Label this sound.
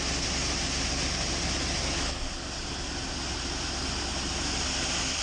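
combine harvester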